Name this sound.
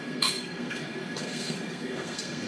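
cutlery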